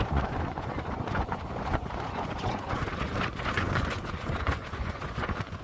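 Passenger train running at speed, heard from an open window: a steady rumble and rattle of wheels on rails, mixed with heavy wind noise on the microphone.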